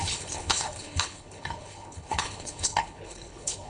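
Wooden rolling pin rolling out paratha dough on a round board, with a run of irregular sharp knocks and clicks as the pin and board tap against each other and the counter. The clicks come several a second at first and thin out later.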